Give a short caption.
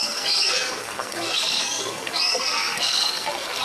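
Shallow river rippling over rocks: a steady trickling.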